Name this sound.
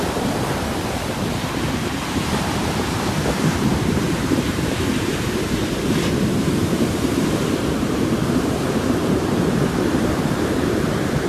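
ocean waves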